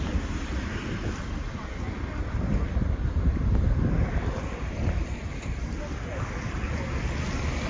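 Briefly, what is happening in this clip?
Wind buffeting the microphone as a constant low rumble that swells and eases, over the noise of road traffic and scattered voices.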